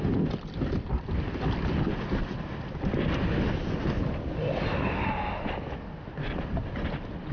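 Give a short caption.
Strong wind buffeting the microphone in irregular gusts, with water splashing and lapping around an inflatable kayak.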